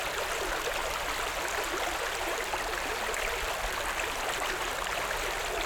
Soundscapes > Nature
FX River 01
Recorded at Jacobsburg State Park in PA.
babbling, brook, creek, flowing, river, stream, water